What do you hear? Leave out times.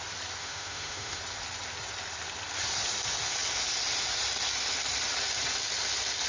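Raw pork chops sizzling and frying in hot cooking oil in a nonstick frying pan.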